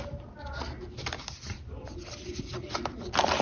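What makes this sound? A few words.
plastic bag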